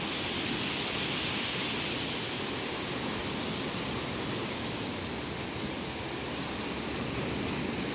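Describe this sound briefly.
Sea waves breaking over shoreline rocks and washing back through them: a continuous rush of surf that swells and ebbs.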